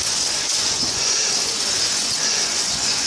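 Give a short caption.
Road bicycles riding in a group up a climb.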